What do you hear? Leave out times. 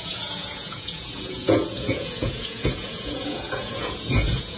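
Kitchen handling sounds: a few scattered soft knocks and clicks as lemon slices are picked off a plastic plate and laid on a ceramic serving dish.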